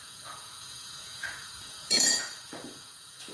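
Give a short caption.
Kitchenware clinking.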